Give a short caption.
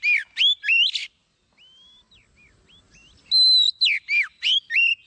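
Oriental magpie-robin singing.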